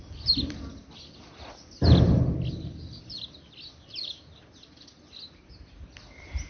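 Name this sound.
sheep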